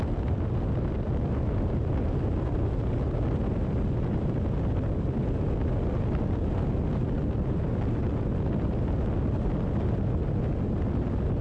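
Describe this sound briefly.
Loud, steady rush of wind over the microphone with road noise from a vehicle driving along a highway at speed.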